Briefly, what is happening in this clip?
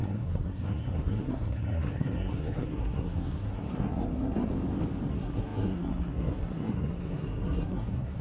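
Trail motorcycle engine running under way, its revs rising and falling, with wind noise buffeting the microphone.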